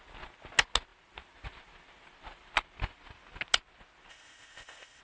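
Close-up chewing of a mouthful of kwek-kwek (batter-fried quail eggs), with a string of sharp, wet mouth smacks and clicks. They come thickest in the first four seconds, then thin out.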